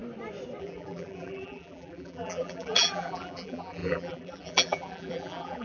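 Restaurant dining-room background: a murmur of other diners' voices with dishes and cutlery clinking, and a few sharp clinks, the loudest about two and a half seconds in and another about four and a half seconds in.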